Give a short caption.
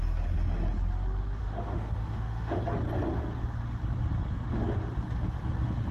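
Heavy diesel engines of a dump truck and bulldozer running steadily at work.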